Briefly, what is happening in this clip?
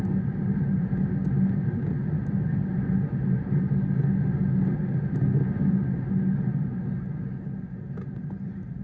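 Cabin roar of a Qantas Airbus A380 on its landing rollout, ground spoilers up, as it decelerates down the runway, heard from inside the cabin.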